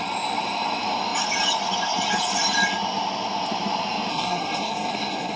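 DCC sound decoder in a KR Models OO gauge English Electric GT3 model playing its gas turbine sound through the model's small speaker: a steady turbine whine and rush. Two short hissing bursts come in, one right at the start and one from about one to two and a half seconds in.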